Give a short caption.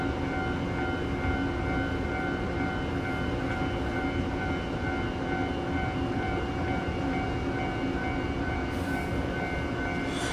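Steady electrical hum and whine of an electric train standing at the platform, several unchanging tones over a constant rumble.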